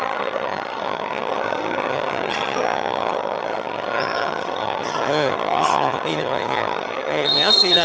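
Indoor basketball gym: a crowd chatters and murmurs in a large, echoing hall, with a basketball bouncing a few times on the hardwood court.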